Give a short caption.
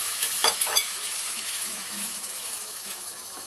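Ground onion paste sizzling as it goes into hot oil and melted butter in a stainless steel kadai.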